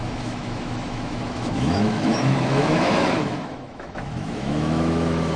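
Toyota Land Cruiser pickup's engine idling, then revving up as the truck pulls away about one and a half seconds in, with a rush of tyres on sand. Near the end it runs at a steady higher note as it drives past close by.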